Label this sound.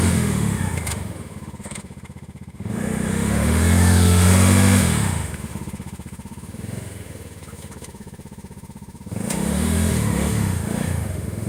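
ATV engine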